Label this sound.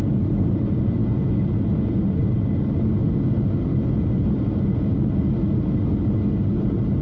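jet engine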